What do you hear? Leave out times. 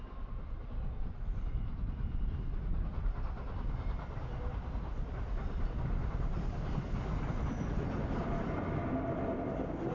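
LNER Peppercorn A1 three-cylinder 4-6-2 steam locomotive 60163 'Tornado' passing with its train.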